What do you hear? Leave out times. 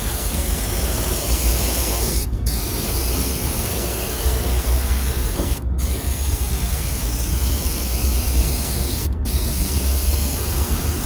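Airbrush spraying at about 20–25 psi.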